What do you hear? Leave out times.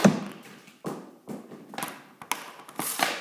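Hockey pucks being shot off a plastic shooting board with an Easton Synergy EQ50 stick.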